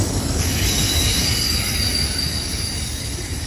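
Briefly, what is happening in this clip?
Union Pacific double-stack intermodal well cars rolling past: a steady rumble of steel wheels on rail, with thin high wheel squeal on and off.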